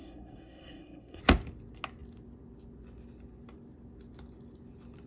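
A metal spoon knocks once, sharply, against a plastic mixing bowl as a spoonful of butter is shaken off into it, followed by a lighter tap about half a second later, over a faint steady hum.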